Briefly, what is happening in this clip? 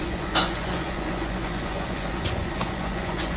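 Soft handling of bread dough in a glass bowl: a few faint, scattered taps and clicks over a steady low hum.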